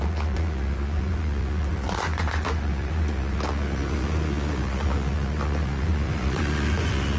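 Bubble wrap and plastic sweet boxes crinkling and crackling as they are picked up and handled, with a cluster of sharp crackles about two and a half seconds in, over a steady low hum.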